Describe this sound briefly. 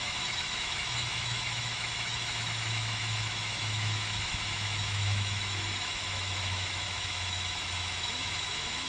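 An engine running steadily.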